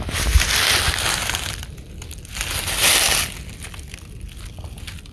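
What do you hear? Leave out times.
Footsteps crunching and rustling through a thick layer of dry fallen leaves.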